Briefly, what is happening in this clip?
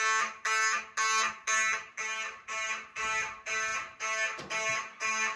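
Building fire alarm in full alarm, sounding in march-time code.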